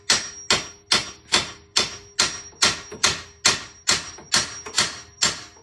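Hammer tapping on the metal front suspension: a steady run of sharp blows, about two and a half a second, each with a short metallic ring. The parts are being tapped down to free them.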